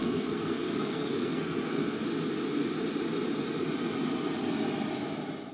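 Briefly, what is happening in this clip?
Vaillant turboTEC pro wall-hung gas boiler firing up: the combustion fan and burner run with a steady rushing noise.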